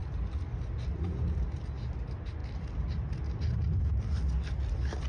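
A steady low rumble that swells about three and a half seconds in, with faint scattered snips of scissors cutting paper.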